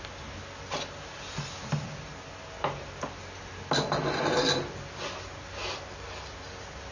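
Tableware being moved on a desk: a few light knocks, then, a little past halfway, a glass of coffee with a metal spoon standing in it is set down, and the spoon clinks and rings against the glass. The clink is the loudest sound.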